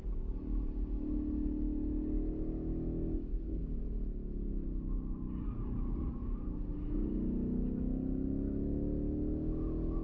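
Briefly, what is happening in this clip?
2015 Ford Mustang GT's 5.0-litre V8 driven hard on a race track, heard from inside the cabin: the engine note climbs and drops several times as the car accelerates and slows through the corners, over a constant low rumble.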